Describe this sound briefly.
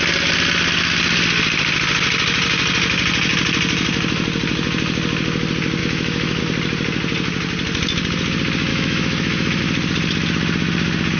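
Engine of a homemade four-wheel-drive minitractor built from a walk-behind tractor, running steadily under load as it drags cultivator tines through wet soil.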